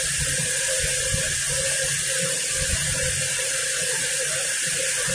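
Homemade USB fan, a small DC motor spinning a plastic propeller at high speed, powered from a phone charger: a steady whirring hiss with a faint steady hum.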